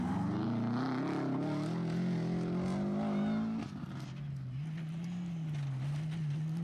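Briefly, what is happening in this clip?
Subaru Impreza rally car's flat-four engine revving hard, its pitch climbing steadily as it powers out of a corner.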